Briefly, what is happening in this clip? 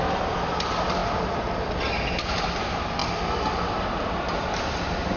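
Badminton rackets striking a shuttlecock.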